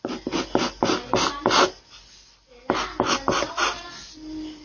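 Pencil scratching on paper in quick back-and-forth strokes, filling in the dark eyes of a drawing, in two runs with a short pause between.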